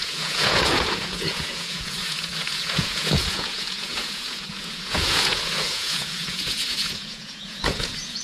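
Amok Skjold tarp fabric rustling and flapping in a few brief rushes as it is lifted and spread into position, with a sharp knock near the end.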